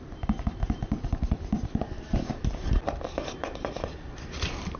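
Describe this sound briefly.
Fingertips and fingernails tapping and scratching on a small cardboard AirPods box: a run of quick light taps.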